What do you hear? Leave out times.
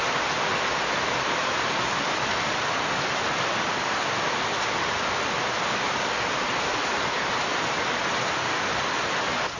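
Steady heavy rain falling, an even hiss.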